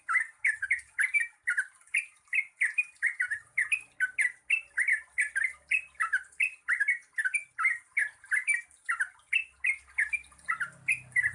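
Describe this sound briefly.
Yellow-vented bulbul singing.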